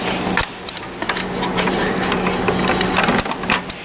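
Dell Dimension 2400 desktop computer being switched on: a sharp click about half a second in, then a steady low hum and hiss of the machine running, with a few more clicks and knocks near the end.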